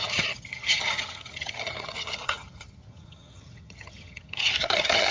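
A dog crunching dry kibble, a crackly chewing in spells that is loudest from about four and a half seconds in.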